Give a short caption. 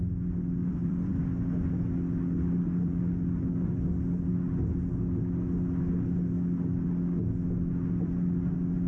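Fishing boat's engine running steadily under way, a constant low drone at an unchanging pitch, mixed with a steady rush of wind and water.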